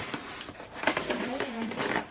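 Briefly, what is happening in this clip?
Hands handling and opening a cardboard box and its packaging: irregular rustling with small knocks and clicks.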